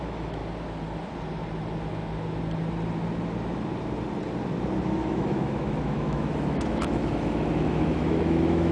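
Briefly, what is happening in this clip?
Car engine and road noise heard inside the cabin while driving.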